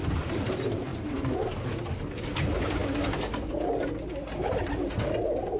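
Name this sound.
pigeon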